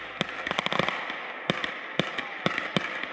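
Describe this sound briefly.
Fireworks display.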